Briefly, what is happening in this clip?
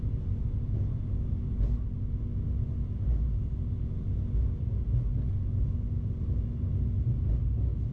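Steady low rumble and hum of a passenger train running, heard inside the coach as it pulls out of the station, with occasional faint clicks from the wheels over rail joints and points.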